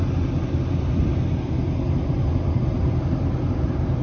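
Wind buffeting the microphone: a steady, fluttering low rumble with no distinct tones.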